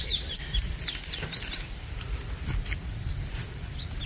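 Songbirds chirping, a run of quick high chirps that sweep downward in pitch over the first couple of seconds and then thin out, over a low steady rumble.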